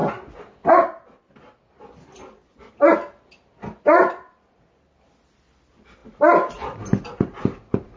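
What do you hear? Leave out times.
A pet dog barking indoors: a few single barks.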